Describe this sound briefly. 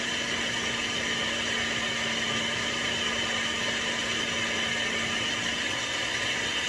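Electric countertop blender motor running steadily while blending a frozen-fruit smoothie.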